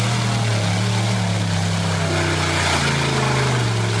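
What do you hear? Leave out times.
Cammed 383 small-block Chevy V8 in a mud truck revving hard, its pitch rising and falling as it spins 54-inch tires through deep mud.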